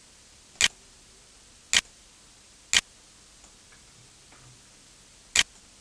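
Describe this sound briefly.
Computer mouse clicks.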